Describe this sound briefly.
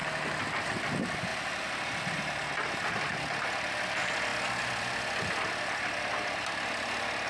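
An old mini crawler excavator's diesel engine running steadily while it digs.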